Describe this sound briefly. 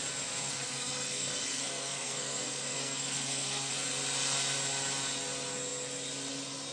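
OXY 2 Pro 215 electric RC helicopter flying, its Lynx EOX brushless motor and 215 mm main rotor giving a steady whine and whir at a governed head speed of about 4,800 rpm.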